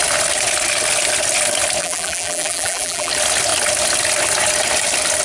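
Water from an outdoor spigot running steadily onto a plastic hedgehog exercise wheel and splashing against it.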